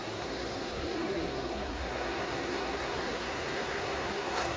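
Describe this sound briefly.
Shop vacuum switched on as dust extraction for a drywall sander.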